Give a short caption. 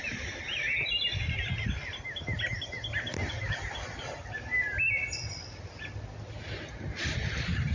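Small birds chirping and singing over a faint steady background hiss.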